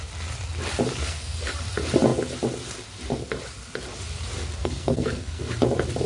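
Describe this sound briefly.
Sliced hotdogs and corned beef sizzling in oil in a pan, stirred with a wooden spatula: a steady frying hiss.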